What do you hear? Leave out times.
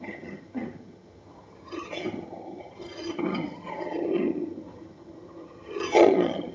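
Objects on a tabletop rubbed, scraped and clinked by hand as an improvised instrument, in short irregular gestures.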